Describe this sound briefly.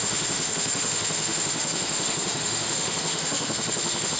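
Boeing CH-47 Chinook tandem-rotor helicopter hovering nearby.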